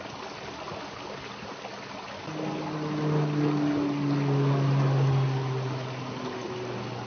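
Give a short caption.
Water trickling steadily into a garden pond.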